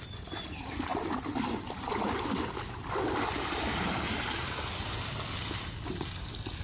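Splashing as a woven basket is plunged and swirled in pond water, then water pouring and draining out of the lifted basket in a steady rush for a few seconds before it tails off.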